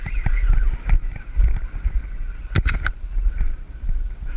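Wind rumbling and buffeting on the microphone, with scattered handling knocks and a pair of sharp clicks a little past halfway.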